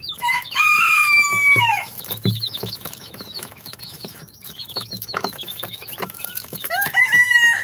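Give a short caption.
Chickens calling.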